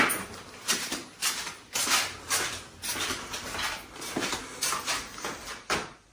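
Footsteps walking at an even pace, a little under two steps a second, stopping about five and a half seconds in.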